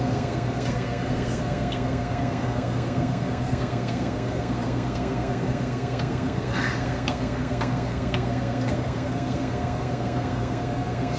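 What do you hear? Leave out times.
Steady electrical machine hum, a low drone with a fainter higher tone above it, with a few faint ticks and taps scattered through it.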